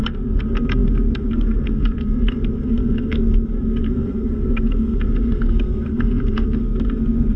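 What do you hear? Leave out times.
Scooter riding along a paved street: a steady low rumble and hum.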